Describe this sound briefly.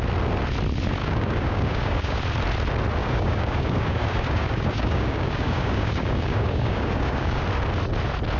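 Royal Enfield Continental GT 650's parallel-twin engine running steadily while the motorcycle is ridden at speed, buried under heavy wind buffeting on the microphone.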